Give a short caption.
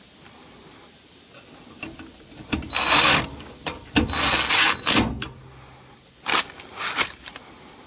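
Intermittent handling noises.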